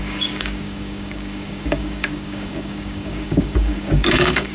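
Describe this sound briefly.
Light clicks, taps and rustles of a hand working a small trimming tool on the circuit board of an open CB radio, tuning the transmitter coils for output power.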